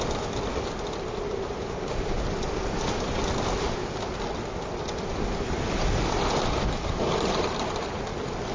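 Storm wind blowing in low, rushing gusts, swelling to its loudest about five and a half to seven and a half seconds in.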